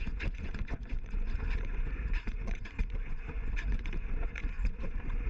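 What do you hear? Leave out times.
Downhill mountain bike ridden fast over rough trail, heard from a GoPro on the bike or rider: a constant low wind rumble on the microphone with dense rattling and clattering of the bike over the ground.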